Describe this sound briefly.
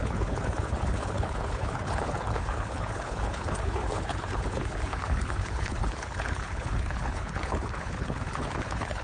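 Vehicle driving on a gravel road, heard from inside the cabin.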